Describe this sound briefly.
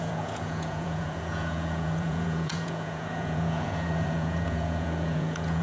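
Steady low mechanical hum with a few sharp clicks.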